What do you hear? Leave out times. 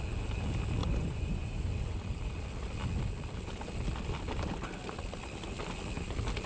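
Mountain bike descending a rocky trail: wind buffeting the microphone as a heavy rumble, with the bike rattling and clattering over rocks in many quick knocks.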